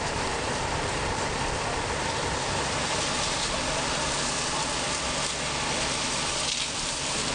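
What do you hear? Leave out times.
Fire engines' engines running steadily at idle, under a continuous hiss.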